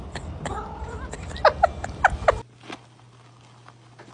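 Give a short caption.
A cat meowing.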